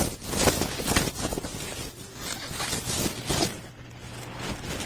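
Loose packaging foam rustling and crackling right against the microphone as the camera is pushed down into it: a dense run of scratchy crackles that eases off near the end.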